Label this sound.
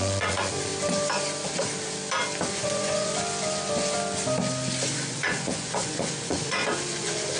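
stirring pan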